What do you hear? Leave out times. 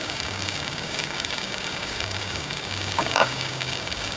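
Water heating in a clay pot over a wood fire, a steady sizzling hiss.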